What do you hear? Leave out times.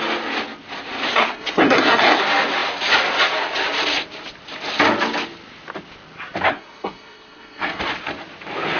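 Irregular knocks, bumps and rubbing noises.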